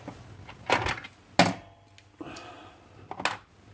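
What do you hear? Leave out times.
Hard tools knocking and clattering against each other as a toolbox is rummaged through for a Phillips screwdriver: about five sharp knocks.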